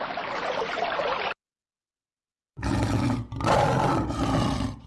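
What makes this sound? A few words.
animal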